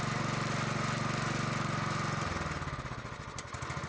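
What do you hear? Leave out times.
8 hp Kohler Magnum single-cylinder engine on a Wheel Horse garden tractor running steadily just after a cold start.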